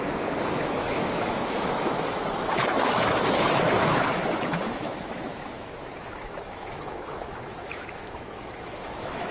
Recording of the sea into a rocks breakwater.